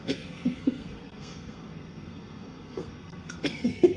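Soft taps and knocks as a cat swats at a plastic spray bottle, three in the first second, then a sharp click and a few louder short knocks near the end.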